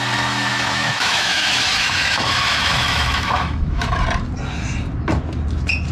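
Corded electric jigsaw running, then loudly cutting through an old wooden fence slat for about two seconds, starting about half a second in. After that come scattered knocks and clatters of wood as the saw is set down and the cut-off slat is handled.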